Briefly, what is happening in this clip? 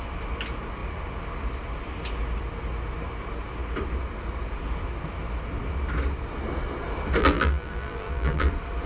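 Hankyu 3300-series electric commuter train running at speed, heard from inside a car.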